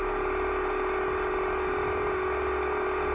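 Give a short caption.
A train horn sounds one long steady blast from the cab of an Amtrak train bearing down on a crossing.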